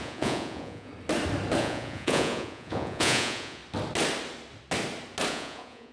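Boxing gloves smacking into focus mitts, a string of about fifteen punches thrown in quick combinations of two or three, each hit echoing.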